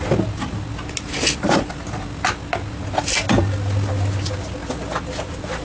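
A few light, scattered clicks and knocks, the loudest about three and a half seconds in, over a faint steady hum.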